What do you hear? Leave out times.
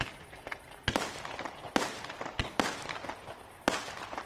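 Fireworks display.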